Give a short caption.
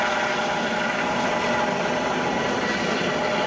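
Outdoor riverside ambience: a steady hiss of noise that changes abruptly in loudness and colour several times, jumping between takes.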